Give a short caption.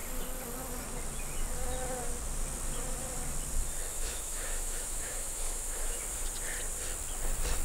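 Steady, high-pitched chorus of insects in summer grass.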